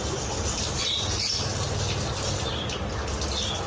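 Water from a bathroom tap running while a man splashes it onto his face, with a few short high squeaky sounds about a second in and again near the end.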